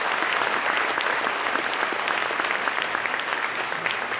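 Audience applauding, a steady dense patter of many hands clapping.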